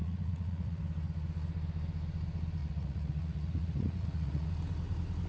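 The 6.7-litre Power Stroke V8 turbodiesel of a 2011 Ford F-350 idling as a steady low rumble.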